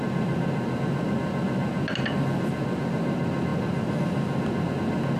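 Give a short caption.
A steady low hum.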